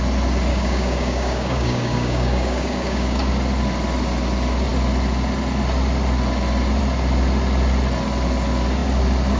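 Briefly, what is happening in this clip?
JCB 15C-1 mini excavator's diesel engine running steadily while the boom, arm and bucket are worked and the machine swings, with a low hum that comes and goes as the hydraulics take load.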